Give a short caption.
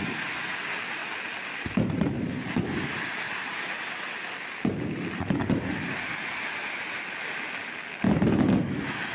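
Aerial fireworks display.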